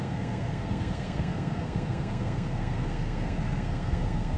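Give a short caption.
Steady low engine rumble with a constant hum, unchanging throughout.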